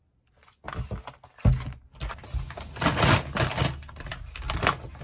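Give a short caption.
Plastic food packets crinkling and rustling as they are handled and set down on a stone countertop, with scattered knocks.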